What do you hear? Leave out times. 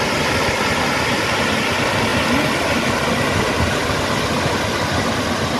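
Plaza fountain's jets spraying and splashing into its basin: a steady rush of falling water.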